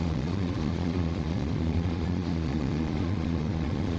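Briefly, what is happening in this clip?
Steady low rumble of a car's engine and tyres on a wet road, heard from inside the moving car's cabin.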